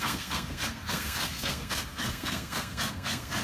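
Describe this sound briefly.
Union Pacific No. 844, a 4-8-4 steam locomotive, pulling out past with its cylinder cocks open, giving a loud steam hiss.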